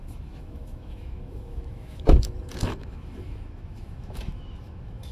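Doors of a 2016 Toyota Camry being worked: one loud thump about two seconds in, as a door is shut, then a smaller click of a door latch half a second later, over light handling rattle.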